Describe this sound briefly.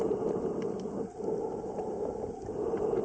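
Muffled noise of water moving around a microphone held underwater, with gurgling and sloshing that swells and fades in uneven pulses.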